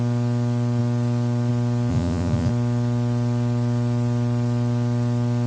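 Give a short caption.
Steady electrical mains hum: a low, unchanging buzz with a stack of evenly spaced overtones, carried on the launch-control audio feed.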